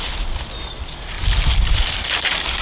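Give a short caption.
Dry brush, twigs and leaves rustling and crackling in irregular bursts as someone pushes through brambles and undergrowth.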